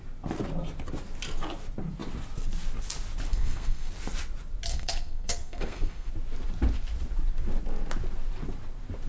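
A person moving about and walking out of a small room: scattered sharp clicks and knocks, clustered around the middle, then low thuds of footsteps toward the end.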